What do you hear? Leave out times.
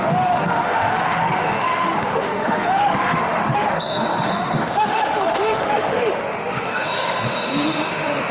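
Basketball game in play in a large gym: a ball dribbling and bouncing on the hardwood floor amid the voices of players and spectators, with a few short high-pitched tones.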